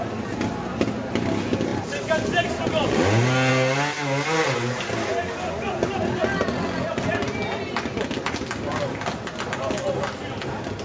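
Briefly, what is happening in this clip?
Trials motorcycle engine running and being revved as the rider climbs over rocks.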